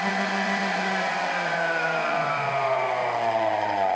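Induction motor powered by a TECO variable frequency drive, its electric whine holding steady for about a second and then gliding down in pitch as the drive ramps it down slowly.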